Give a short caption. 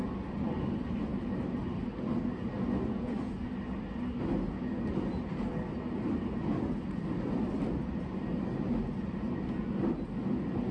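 JR Shikoku 6000 series electric train with Toshiba GTO inverter running, heard from inside the car: a steady rumble of wheels on rail and running gear, gradually getting a little louder.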